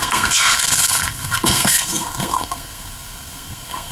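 Paper pages of a CD album's photobook being turned by hand: a light tick, then a paper swish about half a second in, and another tick and rustle a second later.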